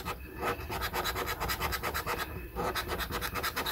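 Scratchcard's silver latex coating being scratched off in rapid, even strokes, several a second, uncovering the number panels.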